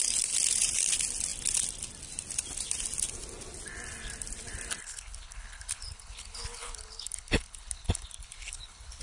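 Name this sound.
leaf rustling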